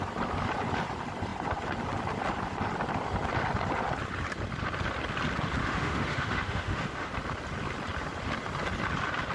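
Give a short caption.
Yamaha scooter under way on a paved road at about 30 to 45 km/h: engine running with tyre and road noise, and wind buffeting the microphone.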